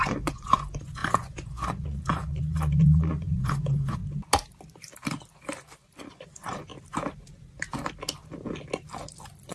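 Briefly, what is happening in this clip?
Close-up chewing and biting of chalk: many small, crisp crunches in quick irregular succession.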